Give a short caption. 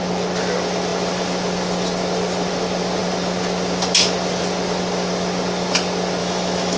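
Gillig Phantom transit bus idling, heard from the driver's seat: a steady, even hum with a constant low tone. A few light clicks sound over it.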